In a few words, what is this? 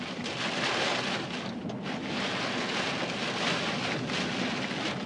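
rain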